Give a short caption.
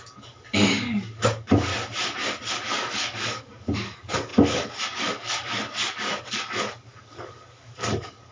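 Hand scrub brush scrubbing wet, soapy clothes in quick, repeated rasping strokes, with a few short pauses.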